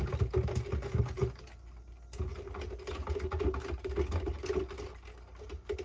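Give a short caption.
A metal spoon stirring sugar water inside a plastic bottle: fast, irregular clicking and rattling of the spoon against the bottle.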